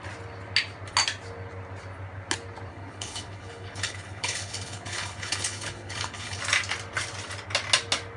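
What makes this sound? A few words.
blender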